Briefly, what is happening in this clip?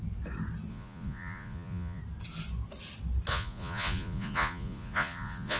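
Hands shaping a ball of kneaded bread dough on a wooden board.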